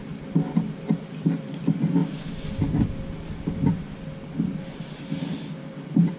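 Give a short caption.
Eating sounds: a bare hand mixing and squeezing cooked rice on a plate, with soft mouth-chewing smacks. Irregular quiet taps throughout.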